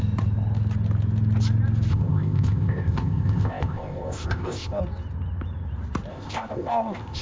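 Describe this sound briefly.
Tennis ball practice against a ball machine.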